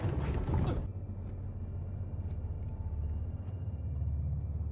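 Film sound mix: the loud tail of an action burst in the first second, then a low steady rumble with a few faint clicks.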